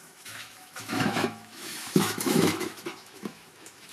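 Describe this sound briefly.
Irregular knocks, clinks and scrapes as a rusty steel motorcycle fuel tank is handled in a plastic tub and its small fuel tap is worked by hand.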